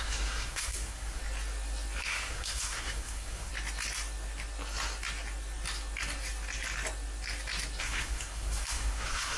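Computer keyboard being typed on: irregular keystroke clicks, some in quick runs, over a low steady hum.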